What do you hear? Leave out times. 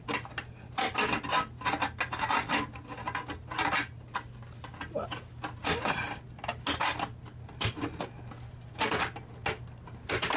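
Metal exhaust link pipe clinking and scraping against the header joint as it is worked into place by hand: irregular sharp clicks and scrapes.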